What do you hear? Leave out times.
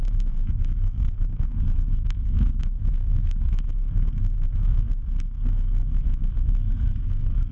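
Steady low rumble of wind buffeting an action camera's microphone while riding down a dirt road, mixed with vehicle travel noise and scattered small ticks and rattles from the rough surface.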